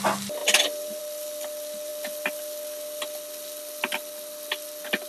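Mushrooms and spinach frying in oil in a pan: a light sizzle with scattered sharp pops of spitting oil, the loudest cluster about half a second in.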